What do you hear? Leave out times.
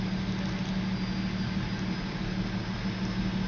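Steady low idling hum of a vehicle engine, heard from inside a car's cabin, even throughout with no rhythmic clicks or bells.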